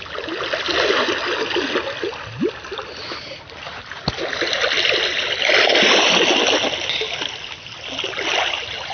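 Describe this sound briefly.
Water splashing in a shallow muddy stream as a person wades and swims through it to catch fish by hand.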